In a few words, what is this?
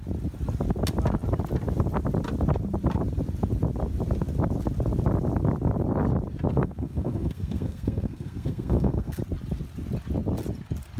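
wind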